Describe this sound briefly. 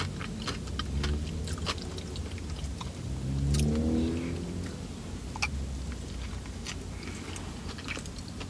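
A person chewing a chicken sandwich up close: soft, wet mouth clicks and smacking.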